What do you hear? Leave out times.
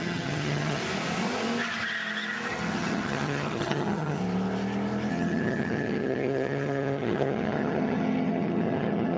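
Turbocharged five-cylinder Audi engines launching from a standing start and accelerating hard.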